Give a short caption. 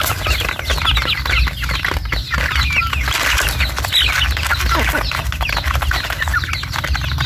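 Young chickens clucking and calling while they peck grain from a pan, with many quick taps and pecks throughout, over a low steady rumble.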